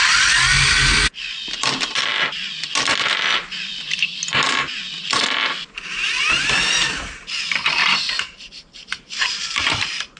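Small LEGO electric motors whining through plastic Technic gears in short stop-start runs, the first rising in pitch as it spins up, with sharp clicks and clacks of plastic parts as the truck's side arm grips and lifts a LEGO bin.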